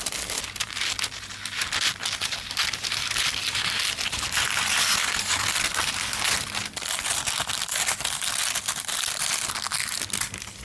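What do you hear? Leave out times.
Printed map paper being handled and pressed flat by hand, crinkling and crackling with many sharp snaps.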